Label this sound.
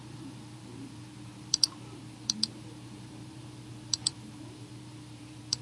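mouse click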